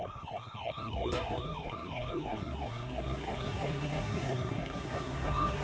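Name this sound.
siren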